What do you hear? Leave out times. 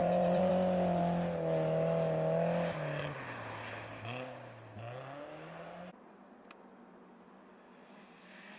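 Two Volvo 240 rally cars passing one after the other on a snow stage, engines revving hard and shifting gears, the pitch stepping up and down.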